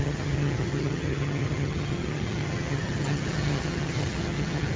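Steady rumble of street traffic going by.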